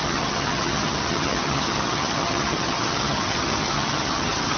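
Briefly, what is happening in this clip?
Steady rushing of a mountain stream, a constant wash of water noise with no breaks.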